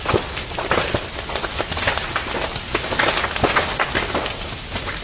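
Dry grass and brush burning in an open fire, crackling with many irregular sharp pops over a steady hiss of flames.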